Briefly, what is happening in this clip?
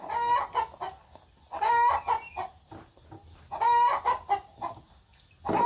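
A chicken calling repeatedly.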